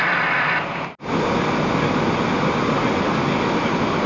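Water hissing from a fire hose nozzle for about a second. Then, after a brief dropout, a fire engine runs steadily with its hose lines connected, pumping water.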